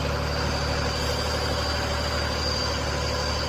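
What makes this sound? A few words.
diesel engine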